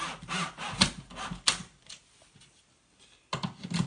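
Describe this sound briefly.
Work handling noise.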